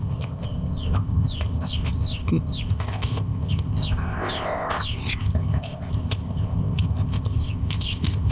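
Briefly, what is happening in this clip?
Wet chewing and mouth clicks of a man eating rice and curry by hand, over steady background birds: rapid, high, falling chirps throughout and lower wavering calls that come and go.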